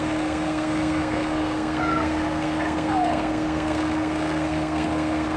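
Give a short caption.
Steady rushing spray of splash-pad water jets under a constant low hum, with faint voices calling in the distance now and then.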